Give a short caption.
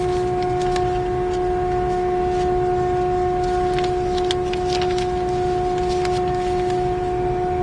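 Boeing 747-400 cabin noise during taxi: the engines at idle give a steady droning hum with a low rumble, with scattered light clicks and rattles.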